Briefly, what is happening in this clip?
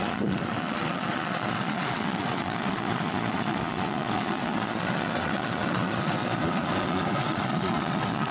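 Hi-rail truck's diesel engine running as it tows a loaded gondola car along the track, with steel wheels rolling and clicking on the rails.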